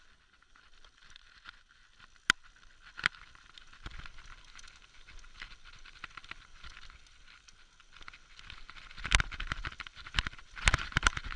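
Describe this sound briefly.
Mountain bike rolling over rough, grassy ground.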